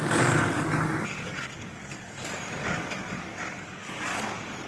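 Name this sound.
engine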